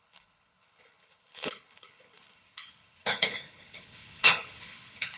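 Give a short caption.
A utensil clinking against glass canning jars as pieces of meat are scooped in.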